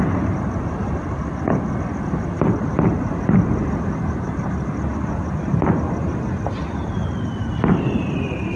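Aerial fireworks shells bursting at a distance: about eight separate sharp booms at uneven intervals of half a second to two seconds, with two close together near the end.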